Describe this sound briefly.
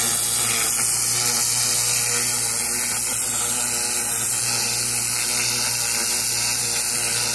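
Pressure washer's turbo nozzle spraying a high-pressure jet onto paver joints to blast weeds out of the cracks, a steady hiss over the hum of the running pressure washer.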